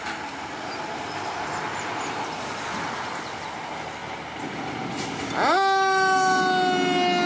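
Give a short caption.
Fire apparatus pulling out of the station.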